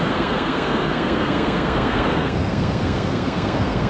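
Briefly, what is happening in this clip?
Mountain stream below the Stuibenfall rushing over boulders: a steady, dense roar of white water with no pauses.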